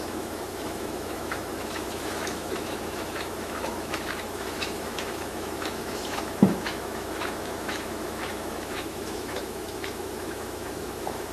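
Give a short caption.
A person quietly chewing a mouthful of noodles, with scattered small mouth clicks and smacks.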